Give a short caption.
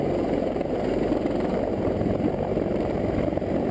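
CH-53E Super Stallion heavy-lift helicopter flying with an underslung load.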